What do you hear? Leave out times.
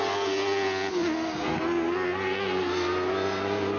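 Racing buggy engines revving hard on a tarmac circuit, the engine note rising and falling again and again as the buggies accelerate down the straights and lift off for the corners.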